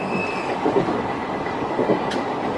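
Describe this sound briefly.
SuHaFu 42 old-type passenger coach running on the rails, heard from inside the coach: a steady rumble with repeated clickety-clack of the wheels over rail joints.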